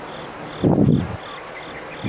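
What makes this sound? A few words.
insects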